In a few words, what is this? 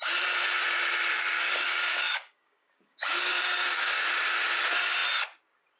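drill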